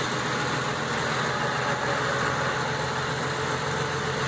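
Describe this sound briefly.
A vintage 1920s Pirsch fire engine's engine idling steadily.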